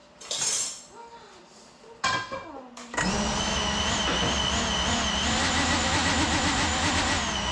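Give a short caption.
A few faint clicks and knocks.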